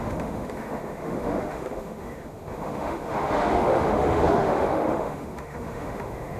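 Wind rushing over the microphone of a hang glider in flight, swelling louder for about two seconds around the middle. A few faint, short, high beeps sound alongside it.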